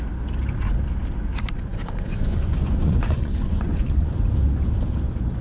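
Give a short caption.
Vehicle crawling over a rough dirt trail: a steady low rumble of engine and tyres on rock and gravel, with a few sharp knocks and clicks from the bumpy ground.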